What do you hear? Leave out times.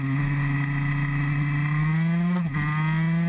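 KTM 144 SX two-stroke single-cylinder engine heard from a camera mounted on the bike, revs rising and falling over and over as it accelerates out of corners and rolls off into them.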